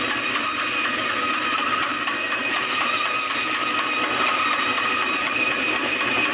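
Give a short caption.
Bandsaw running steadily.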